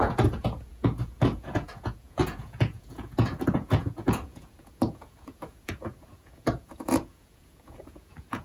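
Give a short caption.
A long-haired cat scuffling and pawing among wrapped presents under a Christmas tree: a quick, irregular run of short taps, scratches and rustles.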